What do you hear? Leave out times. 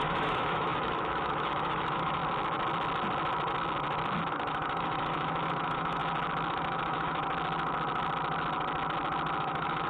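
Trail motorcycle engine close to the microphone, running steadily at low revs with no big revs up or down.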